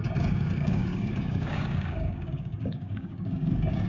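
Small outboard motor on a boat, running steadily with a low, even drone.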